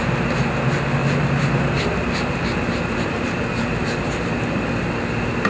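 Steady buzzing of a mass of honeybees swarming over an opened hive's frames.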